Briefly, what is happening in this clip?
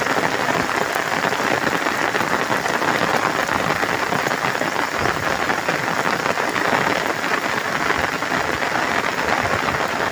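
Steady rain falling on muddy ground and standing puddles: an even, unbroken hiss.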